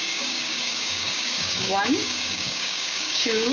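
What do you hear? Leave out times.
Onion and ginger-garlic frying and sizzling in olive oil in a pot.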